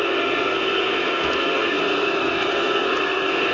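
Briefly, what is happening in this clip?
Onboard sound system of a Broadway Limited Imports HO-scale GE AC6000CW model locomotive playing a sixteen-cylinder turbo diesel engine, running steadily through its small speakers.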